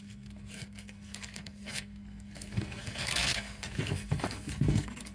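Products and packaging being handled inside a cardboard shipping box: light clicks and rustling, a louder crinkling rustle about halfway through, then a few knocks and a dull thump near the end as items are lifted out.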